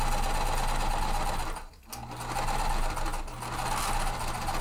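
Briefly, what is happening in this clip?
Sewing machine stitching a seam.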